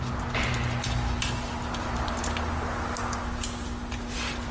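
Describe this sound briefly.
Ratchet wrench tightening a brake caliper's guide-pin bolt: scattered metallic clicks and clinks, several with a short ring.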